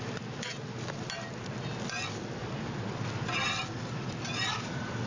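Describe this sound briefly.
Metal spatula scraping and tapping on a flat steel griddle as toast sandwiches are stacked and slid along, over a steady low rumble of background noise.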